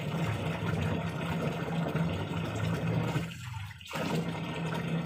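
Tap water pouring in a steady stream into a plastic drum, with a steady low hum underneath. The water sound drops away briefly about three and a half seconds in, then comes back.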